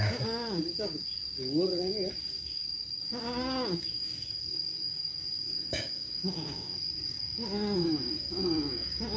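Goats bleating: a string of short wavering bleats, with a pause in the middle of the run.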